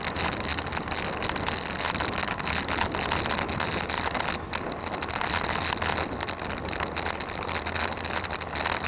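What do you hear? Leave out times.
Wind rushing over the microphone of a camera riding on a road bike, mixed with road rumble and frequent small knocks and rattles from the bike on the asphalt. A steady high whine runs underneath.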